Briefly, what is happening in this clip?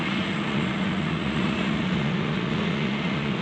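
John Deere 8500i forage harvester working through standing maize: a steady, loud machine hum with several held tones from the engine and cutting and chopping drive.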